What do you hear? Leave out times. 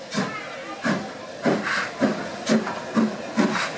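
BR Standard Class 9F 2-10-0 steam locomotive No. 92214 pulling away.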